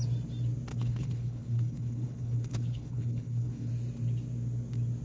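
Small Live Fire fire-starter flame burning with a few faint scattered crackling ticks, over a steady low hum.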